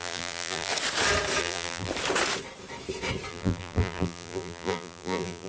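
Steel two-stroke exhaust expansion chamber handled on a workbench: paper-towel rustling and rubbing against the pipe for the first two and a half seconds, then several light knocks of metal on the bench.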